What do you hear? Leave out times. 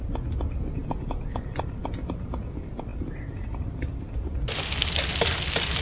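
Sliced onion and carrot frying in a frypan over a wood fire, a steady sizzle.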